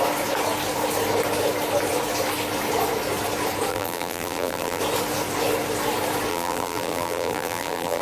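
Wet slime with blue beads mixed in being squeezed and stretched by hand, giving a continuous sticky squelching with many small crackling pops. A faint steady hum runs underneath.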